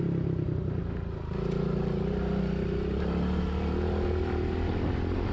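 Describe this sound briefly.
Pit bike engine running under a rider.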